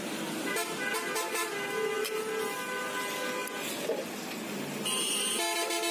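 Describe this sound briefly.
Street traffic with vehicle horns honking.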